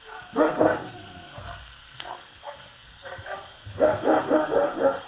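Puppies barking in play: a short burst of yappy barks about half a second in, then a quick run of them near the end.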